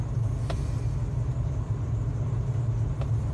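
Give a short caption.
Ford 6.8 L Triton V10 engine of a Ford E-450 motorhome idling steadily, heard from inside the cab, with the engine not yet warmed up.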